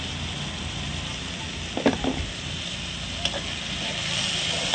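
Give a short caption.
Chopped vegetables sizzling in a wok, stirred with a metal spatula that clicks and scrapes against the pan a few times.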